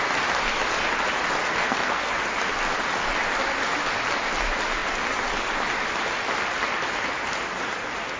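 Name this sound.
audience applause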